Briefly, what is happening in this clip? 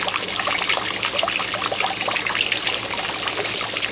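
Water from a fountain trickling and splashing steadily into a spring-fed fish pond, a continuous patter of many small splashes.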